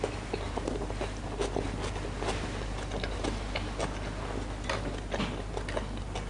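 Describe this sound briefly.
Close-up chewing and wet mouth sounds of a person eating rice and beef soup, with many short, sharp clicks and smacks scattered throughout.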